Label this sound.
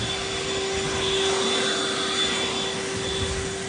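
motor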